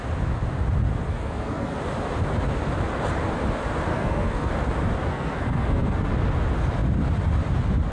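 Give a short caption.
Ocean surf washing onto a sandy beach, a continuous rushing noise, with wind buffeting the microphone in low, uneven gusts.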